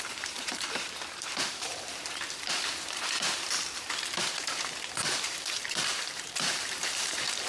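A knife cutting thin woody stems and branches: a string of sharp snaps and cracks about once a second, with foliage rustling between them.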